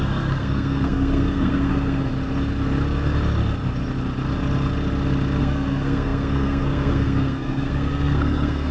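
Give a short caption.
ATV engine running, its pitch dipping and rising a few times as the throttle changes while riding.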